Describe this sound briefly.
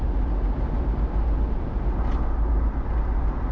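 Steady road noise of a vehicle travelling at highway speed: an even, deep rumble of tyres and engine.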